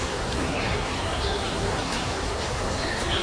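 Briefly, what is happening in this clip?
Small birds chirping repeatedly over steady outdoor background noise.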